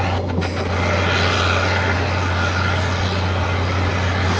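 Cat Challenger MT875C tracked tractor's Caterpillar C18 six-cylinder diesel running steadily under heavy load as it pulls a Keeble Brothers breaker through stubble: a constant low engine drone with a broad rush of noise over it.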